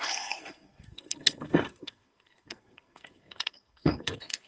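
Plastic ride-on toy car being pulled along a paved path, its wheels and body giving irregular knocks, scrapes and rattles, with a quiet spell in the middle.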